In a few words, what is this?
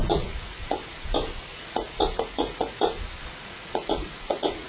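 mouse clicks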